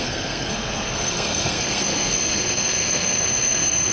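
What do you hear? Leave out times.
W7 series Shinkansen train pulling in along the platform and slowing. Its running noise builds as it nears.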